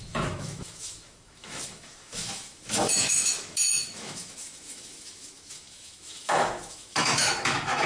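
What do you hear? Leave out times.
Steel threaded rods and bar clamps being handled on a wooden frame.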